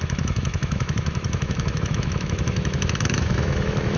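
Wind buffeting the microphone of a camera riding on a moving Honda LEAD125 scooter, over the scooter's 125 cc single-cylinder engine and road noise. A brief rattle comes about three seconds in, and an engine note rises in pitch over the second half.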